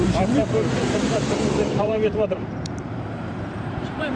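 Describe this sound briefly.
Road traffic noise.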